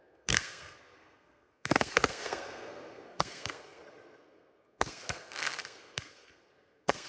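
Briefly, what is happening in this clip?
Consumer aerial fireworks firing shot after shot.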